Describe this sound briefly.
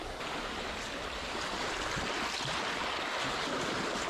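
Small waves washing along the shore, with a steady hiss of wind.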